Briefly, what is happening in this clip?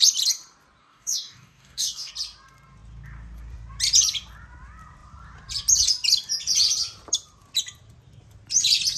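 African lovebirds (Agapornis) chirping: many short, high-pitched chirps in quick irregular clusters.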